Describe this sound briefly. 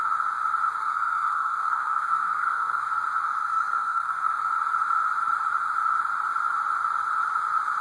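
Chorus of periodical cicadas (the 17-year Brood II) in the trees: a loud, continuous, steady whine at one pitch.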